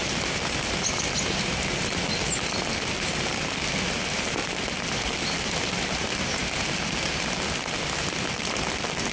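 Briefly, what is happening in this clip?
Steady rain falling on surfaces: a dense, even patter of drops, with a few louder single drips standing out now and then.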